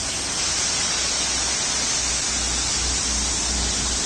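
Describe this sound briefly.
Rail head treatment train passing close by, its high-pressure water jets blasting leaf residue off the rail heads with a loud, steady hiss over the low rumble of the wagons rolling past.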